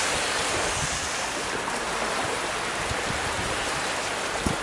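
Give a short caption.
Steady hiss of small waves washing on a sandy shore, mixed with wind.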